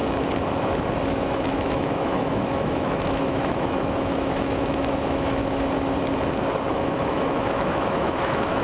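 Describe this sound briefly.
SkyWalker 1900 model plane's electric motor and propeller running at steady cruise, picked up by the onboard camera with wind rushing past it. The drone of the motor holds one pitch.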